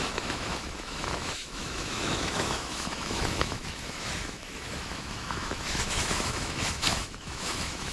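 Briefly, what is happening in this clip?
Wind buffeting the camera microphone in a steady low rumble, with brief rustles as hands handle a fish in a mesh landing net.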